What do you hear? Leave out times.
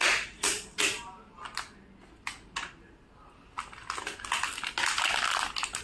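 Plastic cookie-packet wrapper crinkling in gloved hands. A few separate sharp crackles come first.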